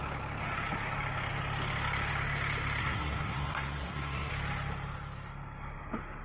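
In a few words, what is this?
minibus engine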